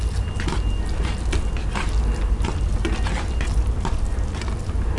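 Fingers mixing rice by hand on stainless steel plates, with scattered light clicks as fingers and food touch the metal, over a low steady hum.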